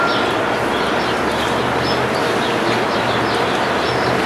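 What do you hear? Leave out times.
City street ambience: a steady background hiss of the street with small birds chirping here and there. A few sharp clicks or taps stand out.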